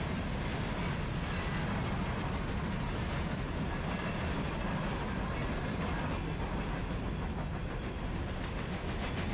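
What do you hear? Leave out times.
Empty coal hopper cars of a freight train rolling past at close range.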